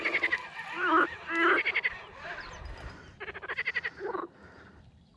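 Frogs croaking: a run of rapid, rattling pulsed calls one after another, the loudest about one and a half seconds in.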